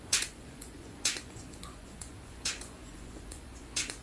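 Knitting needles clicking faintly, a few separate clicks about a second apart, as stitches are worked.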